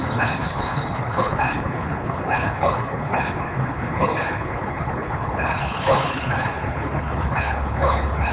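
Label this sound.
goose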